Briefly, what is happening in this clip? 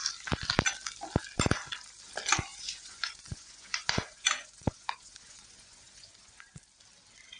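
Metal spatula scraping and clinking against a stainless steel kadai as shallots, green chillies and curry leaves are stirred, frying in oil with a sizzle.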